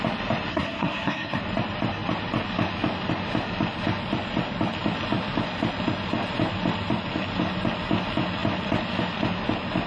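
Goldsmith's soldering torch burning with a steady hiss of flame, under a regular puffing about three times a second.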